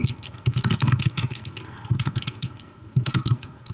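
Typing on a computer keyboard: short runs of quick keystrokes separated by brief pauses.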